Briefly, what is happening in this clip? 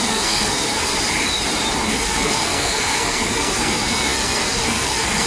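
Freight train of two Class 60 diesel locomotives, top and tail, with loaded biomass hopper wagons, passing close by at speed.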